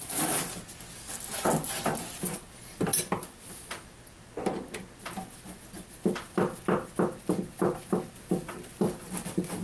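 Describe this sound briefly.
Irregular clinks, knocks and short scrapes of metal tools and parts handled on a wooden workbench.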